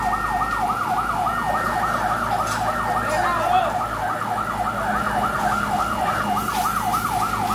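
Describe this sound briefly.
Emergency-vehicle siren in a fast yelp.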